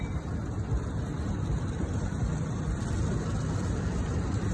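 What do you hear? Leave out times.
Amtrak California bi-level passenger train with an SC-44 Charger diesel locomotive moving past on the rails.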